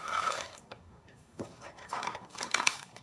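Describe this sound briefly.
Almonds, nuts and dried fruit such as goji berries tipped into a ceramic bowl of batter, heard as a series of clicks, rattles and short pouring bursts.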